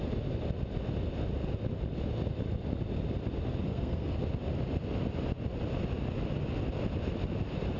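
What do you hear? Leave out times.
Car running at speed on a race track, its engine note buried in heavy wind and road noise picked up by a camera mounted on the hood.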